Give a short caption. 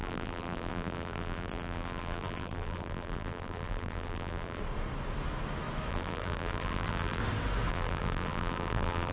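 Street traffic.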